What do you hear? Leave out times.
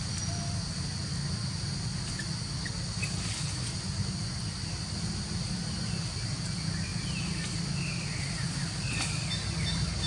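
Outdoor forest ambience.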